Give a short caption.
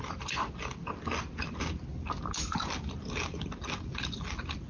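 Close-up chewing of shrimp and catfish eaten by hand, with scattered sharp clicks and crunches.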